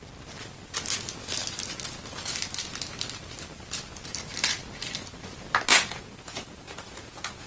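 A small plastic zip bag of diamond painting drills crinkling as it is handled, then a sharp click of the plastic storage container's lid snapping shut about six seconds in, with a softer click near the end.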